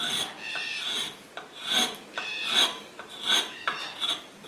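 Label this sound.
file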